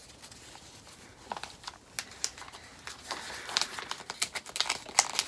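Paper envelope being opened by hand: dry crinkling and tearing crackles, sparse at first, then quicker and busier over the last few seconds.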